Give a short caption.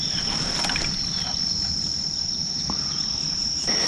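Steady high-pitched insect chorus, held on one unbroken tone.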